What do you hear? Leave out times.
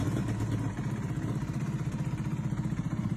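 Ducati 1299 Panigale Superleggera's Superquadro V-twin idling through its Akrapovič exhaust just after start-up.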